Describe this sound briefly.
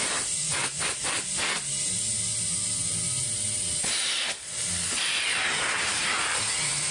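Compressed air hissing steadily out of a Nathan Airchime M5 train horn as the air tank is bled down, without the horn sounding.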